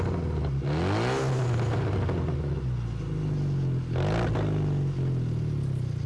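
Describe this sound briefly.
Straight-piped Hyundai Veloster Turbo's turbocharged four-cylinder idling steadily.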